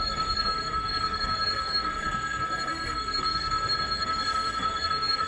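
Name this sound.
crossing bell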